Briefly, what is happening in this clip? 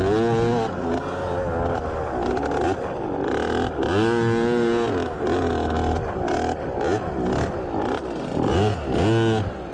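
KTM 50 kids' dirt bike's small single-cylinder two-stroke engine racing, revving up and easing off over and over.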